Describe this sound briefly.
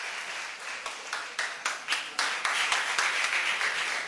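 Theatre audience applauding.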